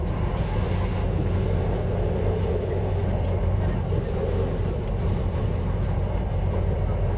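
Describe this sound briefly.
KTR700-series diesel railcar running along the line: a steady mix of engine drone and wheel-and-rail noise.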